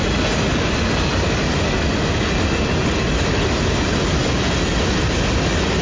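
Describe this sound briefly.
CSX freight train of tank cars and covered hopper cars rolling steadily past at close range: steel wheels running on the rails and the cars rattling, with no break in the noise.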